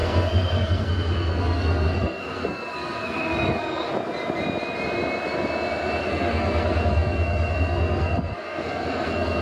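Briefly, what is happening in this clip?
WDP4D locomotive's EMD 16-710 two-stroke V16 diesel engine running after its startup.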